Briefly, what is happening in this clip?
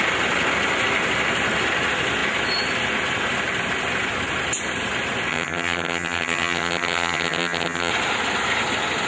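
Roadside traffic noise from a queue of cars and trucks.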